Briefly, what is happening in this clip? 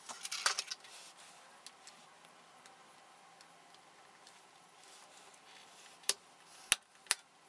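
Small hand tools and small plastic parts being handled on a hard floor.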